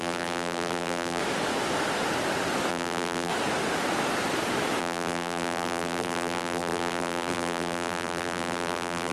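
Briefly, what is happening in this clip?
Mountain brook rushing over rock slabs and small cascades: a steady roar of water.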